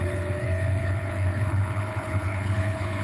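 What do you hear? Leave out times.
Triumph Spitfire race car's four-cylinder engine heard from the open cockpit at racing speed, its pitch climbing and dropping repeatedly as it revs up and eases off through the corners.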